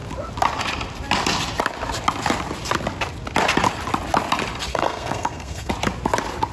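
A rubber ball being hit back and forth in a one-wall paddleball rally: a quick, irregular run of sharp smacks as the ball strikes solid paddles and bounces off the concrete wall and court.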